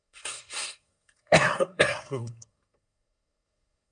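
A man coughing: two short breathy coughs, then about a second later two louder, fuller coughs.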